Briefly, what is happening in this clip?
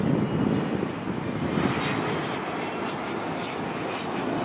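Jet engine noise from a Boeing 767-300 airliner on final approach and landing.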